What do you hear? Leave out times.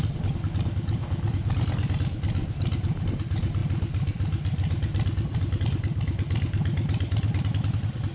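Harley-Davidson Sportster XL1200 Nightster's air-cooled 1200 cc V-twin running at low riding speed with a steady pulsing exhaust beat.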